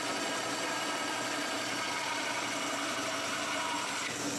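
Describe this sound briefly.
Bandsaw running and cutting through wood, trimming off the excess of a glued wooden plug: a steady machine sound with a constant hum.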